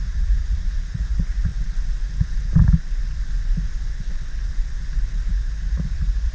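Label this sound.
wind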